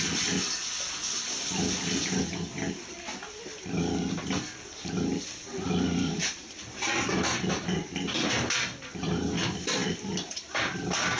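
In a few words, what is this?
pig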